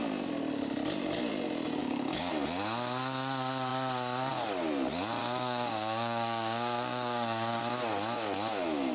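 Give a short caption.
Stihl chainsaw running and revving up and down over and over as it cuts into a fallen coconut trunk.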